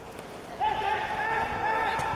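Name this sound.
shouting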